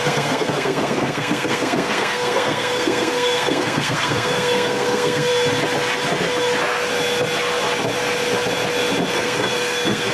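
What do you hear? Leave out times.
Vacuum cleaner running steadily with a constant whine, its hose sucking dust and debris off the bare steel floor pan of a car body shell.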